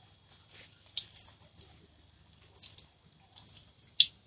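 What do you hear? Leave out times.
Hot oil crackling and popping in short, irregular pops around urad and moong dal batter dumplings deep-frying in a kadhai.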